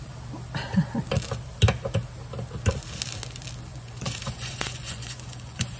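A metal fork tapping and scraping against a waffle iron's plates, prying at a smashed-potato waffle that has stuck to them: an irregular scatter of light clicks and small scrapes.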